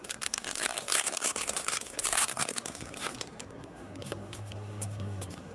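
A trading-card pack wrapper being torn open and crinkled by hand, a dense crackly rustle for about three and a half seconds that then dies down.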